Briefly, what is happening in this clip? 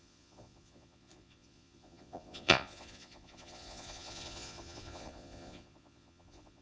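Foster Victoria vintage circular sock machine being hand-cranked back and forth to knit a heel in short rows.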